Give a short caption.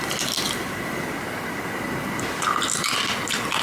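Two bursts of crisp crunching and crackling.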